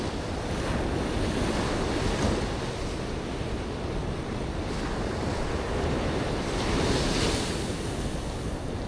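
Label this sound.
ocean surf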